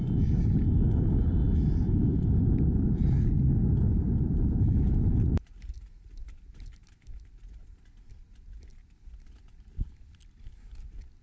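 Wind buffeting the microphone, a loud low rumble that cuts off suddenly about five and a half seconds in. After it, much quieter wind with scattered light clicks.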